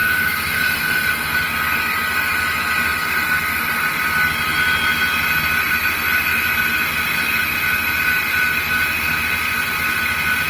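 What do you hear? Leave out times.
Electric motor-generator rig with an RC airplane outrunner motor, running as a battery charger at a steady speed. It gives a constant whirring whine with several steady high tones that do not rise or fall.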